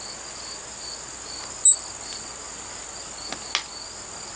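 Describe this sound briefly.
Steady insect chorus.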